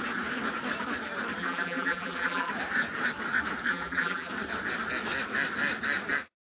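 A large flock of Khaki Campbell and Jinding laying ducks quacking over one another in a dense, continuous chorus, busier in the second half. The sound cuts off suddenly about six and a half seconds in.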